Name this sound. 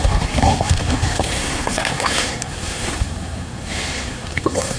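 handling noise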